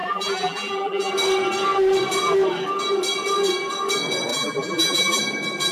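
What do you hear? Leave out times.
Theme-park mine train running through a dark mine tunnel with the ride's show audio playing.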